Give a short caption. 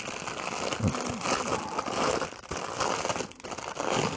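Clear plastic packaging bag crinkling as it is worked open and pulled off a collapsible silicone bowl.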